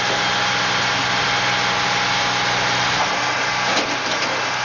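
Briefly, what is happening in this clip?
Heavy diesel engines of construction machinery running steadily.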